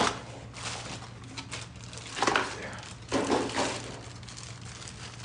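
Plastic packaging crinkling and rustling as a new compact circular saw is unpacked and handled, with two sharp clicks at the very start and a few louder rustles about two and a half to three and a half seconds in.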